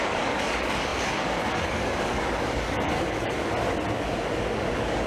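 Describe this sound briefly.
New York City subway train of R160 cars running along an underground station platform: a steady rumble of wheels on the rails, with the electric motors whining in tones that step up and down in pitch and one slowly falling tone.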